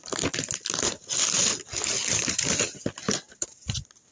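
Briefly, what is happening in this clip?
Paper crinkling and rustling as a handmade paper bag is crumpled and folded in the hands.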